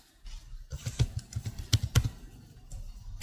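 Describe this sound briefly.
Computer keyboard being typed on.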